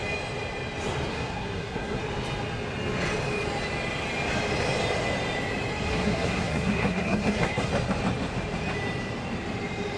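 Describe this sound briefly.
Double-stack intermodal container well cars rolling past on steel wheels: a steady rumble of wheels on rail with occasional clacks, and thin, high, steady squealing tones from the wheels.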